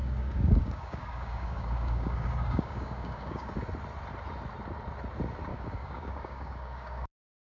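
Engine of a brush-cutting machine running steadily as it mulches bracken, with scattered knocks and one loud thump about a second in. The sound cuts off suddenly near the end.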